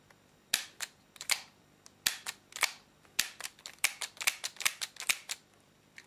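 Tokyo Marui S&W M66 airsoft gas revolver's action being worked unloaded, making a quick run of sharp mechanical clicks, many in close pairs, for about five seconds. Two more single clicks come near the end.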